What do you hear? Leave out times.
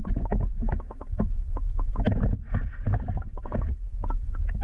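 Water sloshing and splashing against a fishing kayak's hull, with frequent small knocks and clicks.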